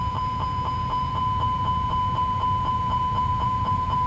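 Airbus A320 master warning aural alert, the continuous repetitive chime, sounding a rapid steady series of about four chimes a second for a cargo smoke warning set off by the smoke detection test. It plays over a steady low rumble.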